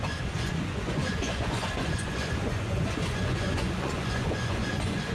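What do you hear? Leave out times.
Passenger train heard from on board while running, a steady low rumble with the clickety-clack of the wheels over rail joints and a thin, steady high whine from the wheels.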